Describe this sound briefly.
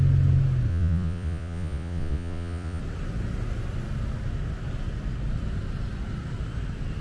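Steady road traffic passing close by: cars, vans and buses running past.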